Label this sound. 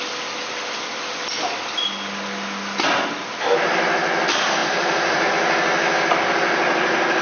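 inspection machine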